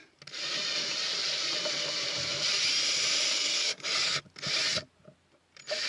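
Ryobi cordless drill drilling holes, run in bursts: one run of about three and a half seconds that gets louder partway through, two short blips, then a second run that also grows louder near the end.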